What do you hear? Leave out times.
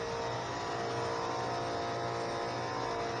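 Small air compressor running steadily.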